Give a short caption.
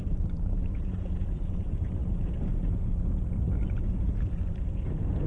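Fishing boat's engine running steadily: a low hum over a rumble.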